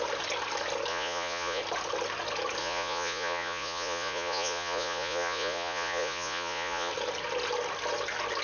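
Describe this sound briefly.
Water running and splashing steadily down a small homemade waterfall fountain.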